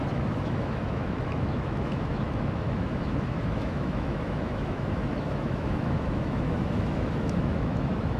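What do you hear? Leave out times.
Steady rushing of sea surf.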